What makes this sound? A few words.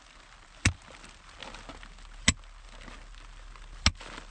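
impact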